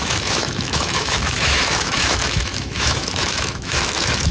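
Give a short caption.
Disposable plastic gloves crinkling and rustling steadily as hands press and roll a kimbap, with a few light taps.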